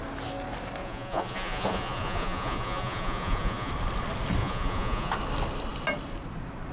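Ground meat sizzling in a frying pan on a portable camp stove, with a few light clicks and knocks over the steady hiss.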